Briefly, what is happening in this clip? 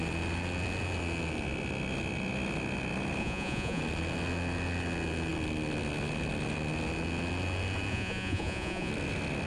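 Two-stroke IAME KA100 kart engines heard onboard. The kart's own engine rises and falls in pitch through the corners.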